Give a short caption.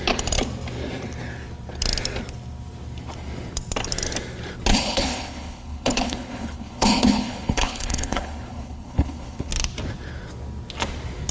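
Torque wrench working the wheel nuts on a truck wheel: repeated ratchet clicking, with several louder sharp clicks spread through, the click of the wrench reaching its set torque.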